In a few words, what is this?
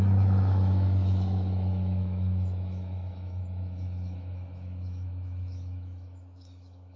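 engine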